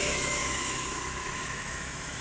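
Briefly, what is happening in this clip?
Engine noise of a passing motor vehicle.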